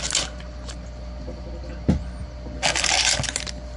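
Plastic wrapping crinkling as a cellophane-wrapped pack of card sleeves is picked up from a cardboard box, about three seconds in. Before it comes a sharp click just after the start and a short low knock around two seconds in, from small items being handled and set down.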